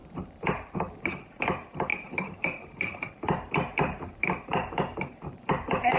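Metal spoon knocking and scraping against the inside of a ceramic mug as it mashes chocolate-chip cookies in milk: quick, irregular clinks, about three or four a second, getting louder near the end.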